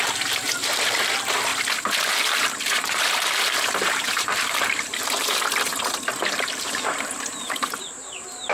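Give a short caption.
Birds chirping rapidly.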